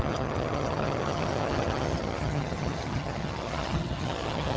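Steady rush of a shallow river flowing over gravel, with wind gusting on the microphone.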